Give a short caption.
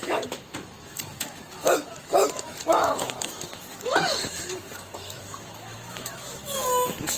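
Children's voices calling out in short snatches.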